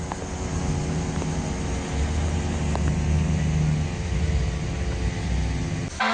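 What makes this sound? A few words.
siren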